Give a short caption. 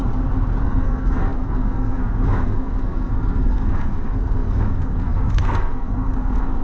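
Inside a moving bus: a steady engine drone and road rumble, with occasional light rattles and clicks.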